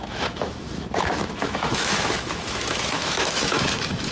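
Brown paper gift bag crinkling and rustling as hands dig into it to unpack a present. It starts about a second in and goes on as an irregular crackle of small clicks.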